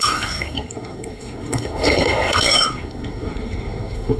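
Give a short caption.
Metal spoon clinking and scraping against a ceramic soup bowl: a few short separate clinks.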